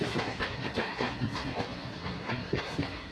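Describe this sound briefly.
Steady running noise of a moving MEMU electric passenger train heard through an open window, with the clickety-clack of wheels over rail joints.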